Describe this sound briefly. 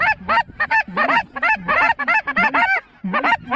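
A flock of geese honking.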